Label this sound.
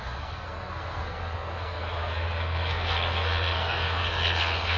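engine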